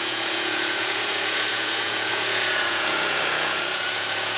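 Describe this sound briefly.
Electric jigsaw running and cutting a curve into a wooden board.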